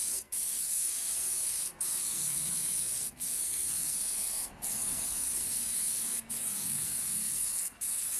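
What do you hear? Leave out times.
Gravity-feed compressed-air spray gun spraying varnish.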